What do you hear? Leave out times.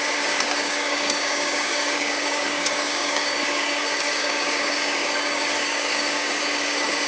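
Steady whir of running cooling fans, with a constant hum tone under it and a few faint clicks.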